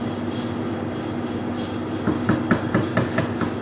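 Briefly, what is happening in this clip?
Kitchen clatter.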